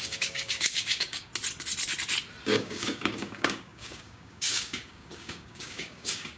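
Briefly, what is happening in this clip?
Rapid back-and-forth rubbing of a round disc over a hard plastic frame, a fast scratchy scrubbing.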